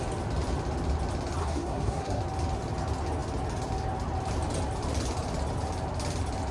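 Cummins ISBe185-30 diesel engine of a single-decker bus running steadily, heard from inside the bus as a continuous low rumble with a faint steady whine above it.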